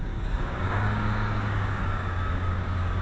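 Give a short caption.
VW T4 Eurovan's 2.5-litre five-cylinder petrol engine running at idle.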